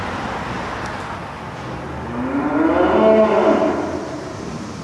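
A cow moos once: a single long call, about two seconds long, starting about two seconds in, rising and then falling in pitch.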